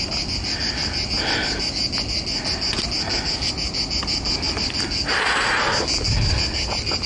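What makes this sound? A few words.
insects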